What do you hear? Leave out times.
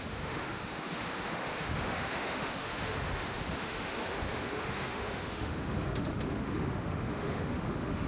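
Wind buffeting the microphone over the rush of water along a sailboat's hull as it sails upwind in a strong breeze of around 20 knots.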